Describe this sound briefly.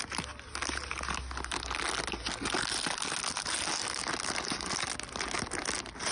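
Crinkling, tearing and rustling of a treat box's packaging as it is opened and a treat is taken out, with many sharp crackles.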